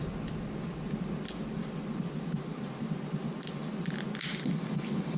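A few scattered light clicks over a quiet room, from a long-neck utility lighter being handled as it lights a birthday candle.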